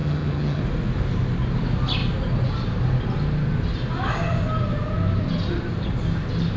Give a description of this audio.
small Town, The sound of birds, traffic sound, Binaural recordings, Sony PCM D100+ Soundman OKM II